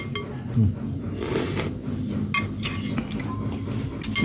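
Eating with a spoon from a bowl: a few light clinks of the spoon against the bowl, and slurping of cuko, the sour pempek sauce, off the spoon about one and a half seconds in and again near the end.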